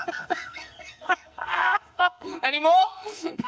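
A woman laughing in repeated short bursts of giggling.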